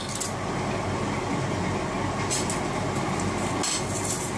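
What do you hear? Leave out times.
Knife blade clicking against a metal plate as a red onion is sliced and diced, in sharp, irregular strikes over a steady background noise.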